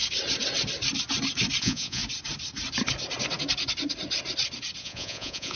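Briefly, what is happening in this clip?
Chalk pastel scratching over construction paper in quick back-and-forth coloring strokes, faint.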